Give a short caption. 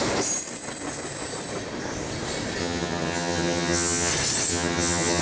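Double-stack intermodal container freight train passing close by: steel wheels running loudly on the rails with high-pitched wheel squeal and some clickety-clack over the rail joints.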